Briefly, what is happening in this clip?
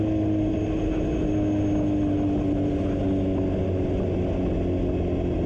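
A motor vehicle on the move: a steady rush of wind and road noise over an engine hum that rises and falls in pitch several times as the speed changes.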